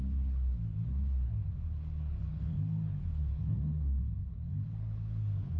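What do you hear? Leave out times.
Honda Accord Euro race car's K24 four-cylinder engine running at low revs, heard from inside the stripped cabin as a deep drone whose pitch wanders up and down with the throttle.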